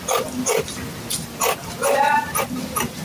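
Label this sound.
scissors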